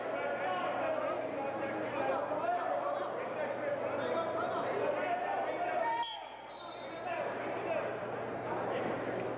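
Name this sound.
crowd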